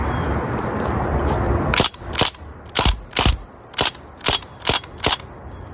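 DPMS Panther Arms AR-15 replica CO2 BB air rifle firing about eight separate sharp shots in quick succession, roughly two a second, starting about one and a half seconds in.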